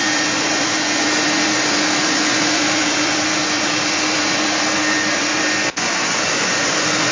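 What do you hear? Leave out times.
Corded electric ULV cold fogger running steadily, its motor and blower giving a loud, even whine and hiss as it sprays disinfectant mist.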